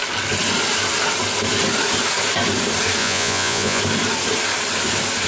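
Beef and spice masala frying in oil in a pressure cooker pot, sizzling steadily while a wooden spoon stirs it, with a few scrapes of the spoon against the pot. The sizzle grows a little louder about half a second in as the stirring starts.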